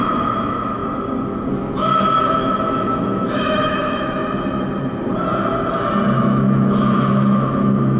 Dox, inside the installation
Recording from the exhibition Blood, Sweet, Tears by Douglas Gordon in DOX Center. Soundtrack of Bernard Hermann for the Hitchcock cult film Vertigo, mixed with regular call of crows in the TV monitors.
26 July 2009